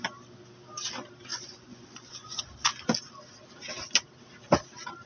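Soft rustling with a few irregular light clicks and taps, from quilted fabric doormats being handled in a stack.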